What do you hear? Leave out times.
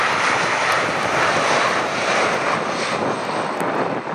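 Boeing 767 jet landing on a flooded runway, its engines and tyre spray making a steady hiss.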